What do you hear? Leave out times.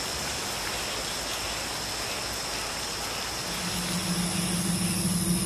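Steady hissing noise.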